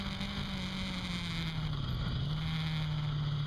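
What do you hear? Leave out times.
Honda CB500 parallel-twin engine under way.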